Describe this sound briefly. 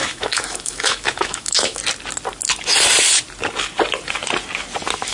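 Close-miked biting and chewing of a crispy taco shell coated in melted nacho cheese: a run of sharp crunches with chewing between them, a few crunches louder than the rest.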